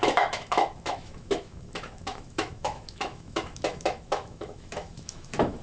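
Frying pan of potatoes, sausages and onion in butter over an open wood fire, with irregular crackling and pops, a few each second, from the fire and the frying.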